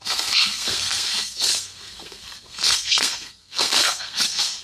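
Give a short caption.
Plastic bubble wrap crinkling and rustling in about five short spells as it is handled and unwound from a packed item.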